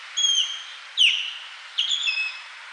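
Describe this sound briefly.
Osprey calling: a series of high whistled notes.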